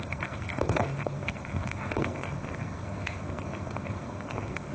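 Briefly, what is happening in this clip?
A cat chewing dry kibble: irregular small crunches.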